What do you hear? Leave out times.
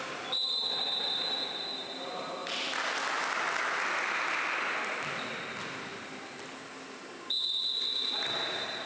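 Volleyball referee's whistle: two long, steady blasts.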